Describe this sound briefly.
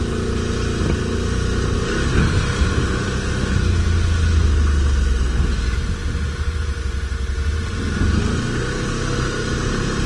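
Stels Guepard 850 ATV engine running while riding off-road, its pitch rising and falling with the throttle.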